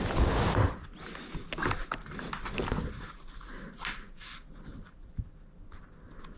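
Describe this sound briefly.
Handling noises: scattered clicks, knocks and rustling.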